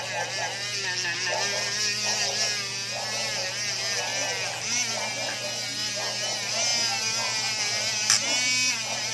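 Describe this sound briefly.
Small handheld rotary tool spinning a felt buffing wheel against a carbon fiber cover, a steady electric motor buzz.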